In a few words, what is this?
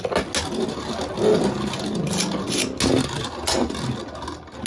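spinning top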